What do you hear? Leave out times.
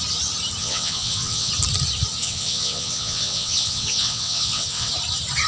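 Outdoor garden ambience: a steady high-pitched chorus of insects with occasional bird calls, over low rustling as the phone is moved through the leaves.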